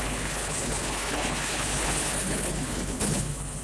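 Road traffic going by, cars and motorcycles, heard as a steady wash of engine and tyre noise, with one brief louder swish of a passing vehicle about three seconds in.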